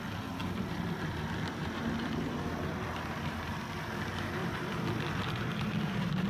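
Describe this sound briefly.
Model camelback steam locomotive and tender running along the track: a steady rolling rattle of wheels and motor, with a few sharp clicks along the way.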